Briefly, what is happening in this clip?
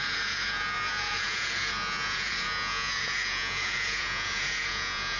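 Electric hair clippers buzzing steadily while cutting hair, the tone shifting slightly as the blades move through the hair.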